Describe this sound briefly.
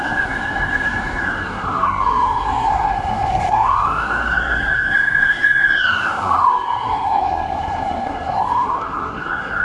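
Emergency vehicle siren in a slow wail. Each cycle climbs quickly, holds at the top.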